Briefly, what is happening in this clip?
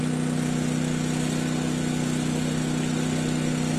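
Generator and air compressor running with a steady, even hum, the equipment that charges the air cannon with compressed air.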